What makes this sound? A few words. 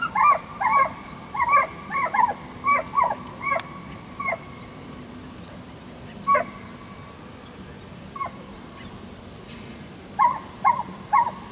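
dog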